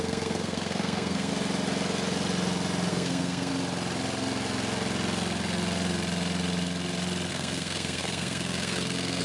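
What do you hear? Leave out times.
Vintage Goodall rotary lawn mower's 3 hp Briggs & Stratton four-stroke engine running steadily while cutting grass.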